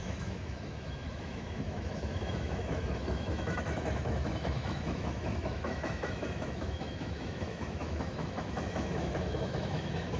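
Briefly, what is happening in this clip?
Freight train tank cars rolling past, steel wheels clicking over the rail joints. The noise rises and falls as the cars go by.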